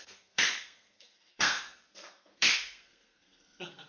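Slow hand claps, single sharp claps about a second apart, each trailing off briefly: four loud ones and a couple of softer ones.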